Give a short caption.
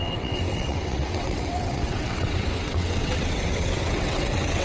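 Road traffic from a queue of cars, a steady low rumble of engines and tyres.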